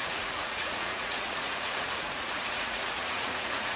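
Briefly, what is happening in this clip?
Steady rain falling on a corrugated tin roof, an even hiss of drops with rainwater running off the roof edge.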